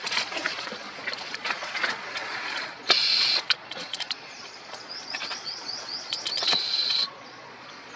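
High-pitched animal chirping: a short buzzy burst, then a quick run of repeated chirps that runs into a held high note and cuts off abruptly, with scattered light clicks throughout.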